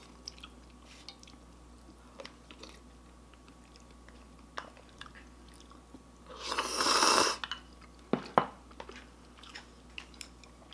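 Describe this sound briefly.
Close-up mouth sounds of someone eating cheesy ramyun noodles and kimchi.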